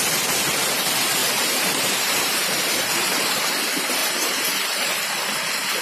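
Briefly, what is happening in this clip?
Rain falling on foliage, a steady hiss that slowly eases over the span, with a few separate drips tapping on leaves.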